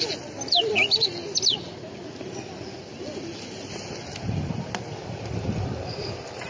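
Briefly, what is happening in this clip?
A goat bleating faintly.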